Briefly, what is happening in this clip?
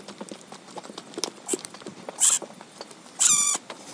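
A straw broom brushed over a horse's coat in short, scratchy strokes, with bursts of high chirping heard several times.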